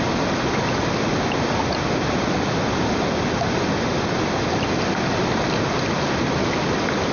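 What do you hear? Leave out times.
Steady hiss of underwater ambience.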